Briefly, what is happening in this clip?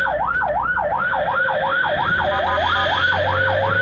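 Ambulance siren on a rapid yelp.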